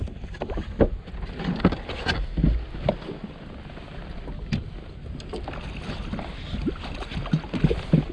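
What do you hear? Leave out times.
Wind buffeting the microphone over water lapping and slapping against a small fishing boat's hull, with scattered knocks and clicks from the boat and gear.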